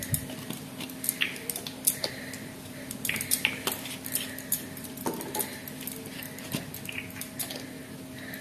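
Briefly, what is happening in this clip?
Scattered light clicks and taps of small kitchen items being handled, such as a plastic bottle and cap and steel utensils.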